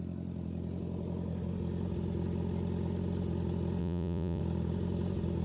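Honda CB650R's inline-four engine idling steadily through an aftermarket full exhaust system with a perforated muffler tip. It gives a deep, mellow bass tone, tamed so that it is not loud at idle.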